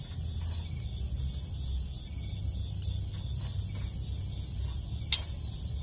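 Metal tongs clicking against the wire grate of a small charcoal grill while turning squash slices, with one sharp click a little over halfway through. Crickets trill steadily behind it, over a low rumble.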